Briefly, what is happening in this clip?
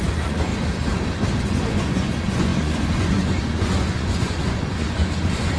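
Freight train of hopper cars loaded with crushed stone rolling past, a steady rumble with the wheels clicking over rail joints.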